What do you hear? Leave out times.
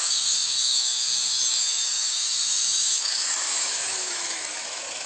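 Angle grinder with an abrasive disc cutting through the copper winding of a toroidal transformer, a steady loud grinding hiss.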